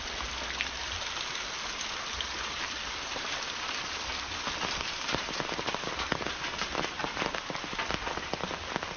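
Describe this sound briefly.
Steady rain falling, a continuous hiss.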